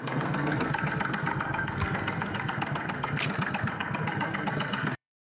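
A steady engine-like running noise that starts abruptly just after a short gap. It has one sharp click a little past the middle and stops dead shortly before the end.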